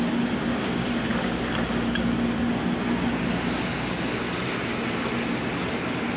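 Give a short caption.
Commercial dishwasher running: a steady electric motor hum over an even rushing noise.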